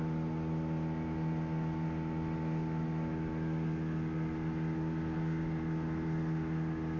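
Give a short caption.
Boat's outboard motor running steadily at constant speed, a loud even drone over a haze of rushing noise.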